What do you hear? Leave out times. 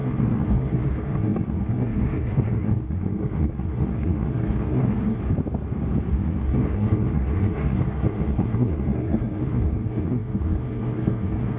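Motorcycle engine running steadily while riding along a road, a continuous low drone.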